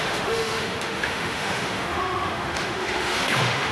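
Ice hockey play in an arena: a steady hiss of skates on the ice, with a click at the start and a sharper crack of stick, puck or boards about three and a half seconds in.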